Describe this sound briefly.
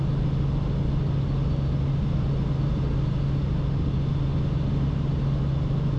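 Helicopter in flight: a loud, steady drone with a constant low hum that holds unchanged throughout.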